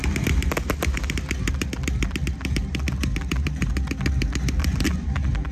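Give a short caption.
Fireworks barrage.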